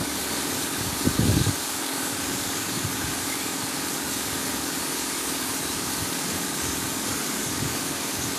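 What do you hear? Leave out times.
Screws being driven into the sheet-metal top cover of a smoke machine with a screwdriver, with scattered light metallic clicks and knocks over a steady hum.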